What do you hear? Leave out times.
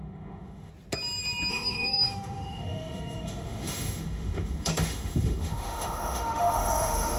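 Glass passenger lift in a metro station.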